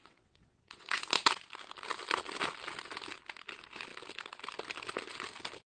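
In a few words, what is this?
plastic bag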